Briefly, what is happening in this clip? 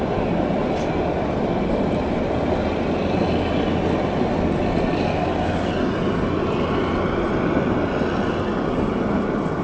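Running noise of a narrow-gauge Kalka–Shimla toy train, heard from inside a coach: a steady rumble and rattle of the wheels and coaches on the rails.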